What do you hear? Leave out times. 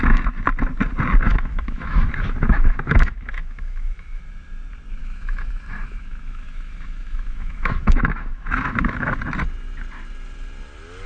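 Wind buffeting an outdoor camera microphone, a steady low rumble with a few knocks and louder gusts.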